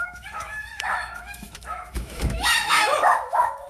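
A dog screaming: a run of high-pitched, wavering yelps and howls that grow louder and more frequent in the second half.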